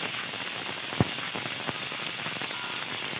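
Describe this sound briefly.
Diced pork sizzling in a hot stainless steel pan with a steady frying hiss. Occasional sharp clicks come from a cooking spoon knocking and scraping the pan as the meat is stirred.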